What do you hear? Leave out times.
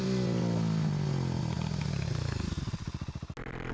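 Husqvarna 701 supermoto's single-cylinder engine accelerating hard through the gears, its pitch climbing in several steps with a short break at each upshift.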